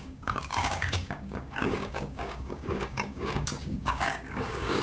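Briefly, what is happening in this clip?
Close-miked eating: repeated bites, crunching and wet, smacking chewing of spicy mara foods such as bamboo shoots, in quick irregular succession.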